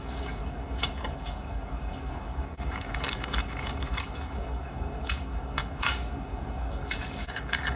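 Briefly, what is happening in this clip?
Scattered small clicks and snips of hand tools and parts being handled during RC excavator kit assembly.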